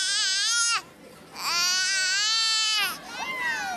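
An infant crying: two long, high wails with a short break between them, the second trailing off into quieter falling whimpers near the end.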